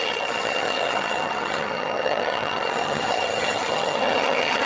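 Twin turbofan engines of a Dornier 328JET, Pratt & Whitney Canada PW306Bs, running at taxi power as the jet rolls away. The sound is a steady rushing hiss with a thin, steady high whine.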